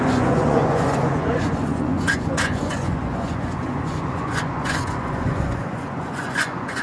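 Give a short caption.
Indistinct chatter of several people talking at once, mixed with occasional sharp clicks and scrapes of hand trowels working wet concrete.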